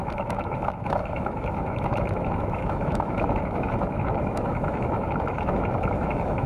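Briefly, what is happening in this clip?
Mountain bike rolling over a dirt singletrack, heard from a camera riding on the bike or rider: a steady rush of tyre and wind noise, broken by frequent short sharp clicks and rattles as the bike goes over bumps.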